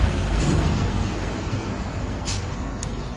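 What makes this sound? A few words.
vehicle engine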